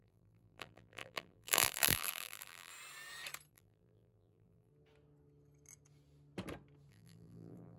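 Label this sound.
impact wrench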